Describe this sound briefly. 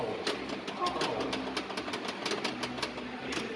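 Voices talking over bursts of sharp clicks and knocks from a Williams FunHouse pinball machine.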